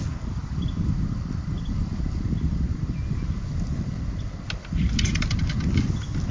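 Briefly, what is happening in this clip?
Wind rumbling on the microphone.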